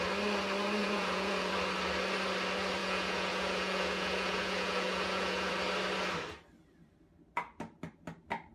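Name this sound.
blender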